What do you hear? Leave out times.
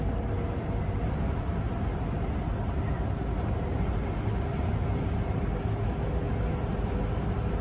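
Steady low rumble of road and engine noise inside a semi-truck's cab cruising at highway speed.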